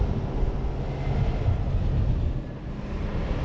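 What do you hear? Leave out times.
Toyota Land Cruiser 70-series (LC71) on the move: a steady engine-and-road rumble with wind buffeting the microphone.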